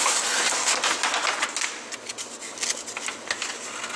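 Large paper blueprint sheets rustling and crackling as they are handled and turned over, busiest in the first two seconds and then thinning to scattered crackles.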